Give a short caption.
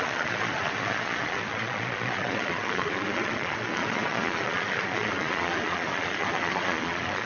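Underground cave stream rushing and splashing over rocks close by.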